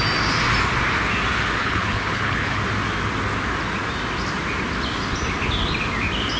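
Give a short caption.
Birds chirping now and then over a steady outdoor hiss of wind and a distant passing car.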